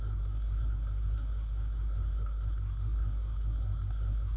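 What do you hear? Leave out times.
Jeep Grand Cherokee Trackhawk's supercharged 6.2-litre Hemi V8 idling through its exhaust, a steady low rumble with a thin steady high tone above it.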